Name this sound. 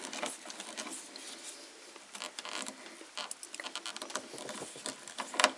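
screwdriver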